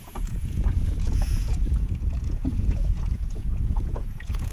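Steady low rumble of wind on the microphone in a small open fishing boat, with light knocks and clicks scattered through it.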